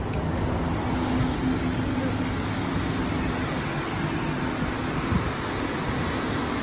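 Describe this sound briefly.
Steady low rumble of motor vehicles.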